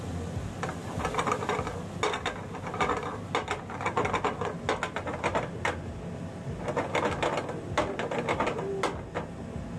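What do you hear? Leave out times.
A spatula stirring and scraping rice in a steel frying pan over a gas burner, in several bursts of quick scrapes and knocks against the pan, over a steady low hum.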